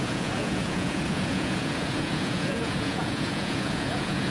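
Small waterfall pouring over rocks into a shallow stream: a steady rushing of water.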